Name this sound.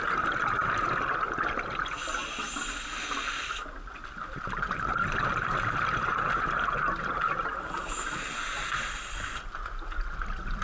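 scuba regulator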